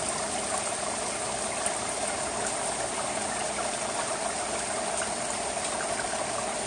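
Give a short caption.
Steady rain falling on an asphalt-shingle roof, with water trickling and running off into the gutter. A few sharp single taps stand out, scattered through the rain.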